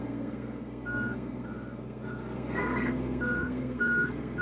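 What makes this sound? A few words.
fire truck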